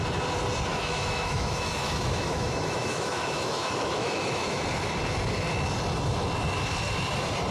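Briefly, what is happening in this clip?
Airbus A320 turbofan jet engines running at low thrust as the airliner taxis close by.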